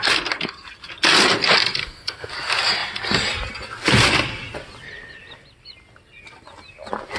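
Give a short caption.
Hens shut in the coop for the night, making soft clucks and chirps.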